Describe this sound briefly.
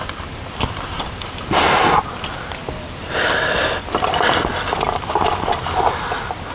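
A climber's heavy breathing.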